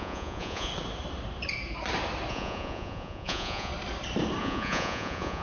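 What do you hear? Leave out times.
Badminton doubles rally.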